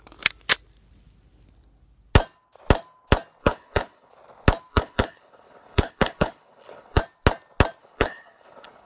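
Walther PPQ M2 Q4 TAC 9mm pistol fired in quick strings, about fifteen shots in four bursts of five, three, three and four, after two lighter sharp clacks about half a second in.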